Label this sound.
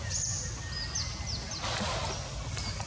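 animal chirps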